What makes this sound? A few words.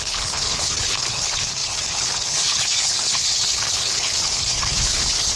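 frying oil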